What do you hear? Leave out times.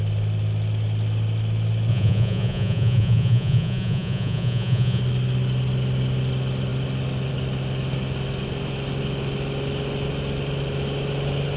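Light aircraft's engine and propeller running at high power on the takeoff run, heard from inside the cabin.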